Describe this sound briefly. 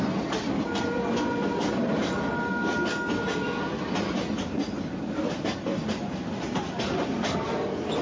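Passenger train carriage rolling along, heard from inside: a steady rumble and rattle of the car with rapid, irregular clicks and knocks from the wheels and fittings.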